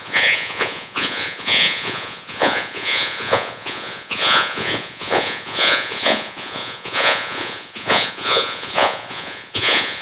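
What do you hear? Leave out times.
Barefoot feet landing on foam floor mats during jumping jacks, with the slap of the moving gi.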